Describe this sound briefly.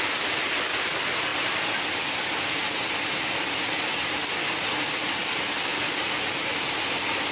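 Hailstorm with heavy rain: hailstones and rain pelting the ground and roofs in a steady, dense hiss.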